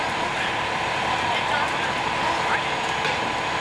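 Fire apparatus engines running steadily, with indistinct voices over the noise.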